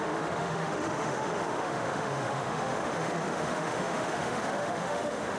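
Steady rush of water from a large ornamental fountain, mixed with the murmur of a crowd.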